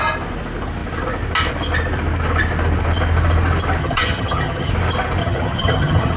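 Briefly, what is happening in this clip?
Scattered sharp metallic clicks and clanks from a tent jack and the metal frame poles as a frame tent leg is lowered.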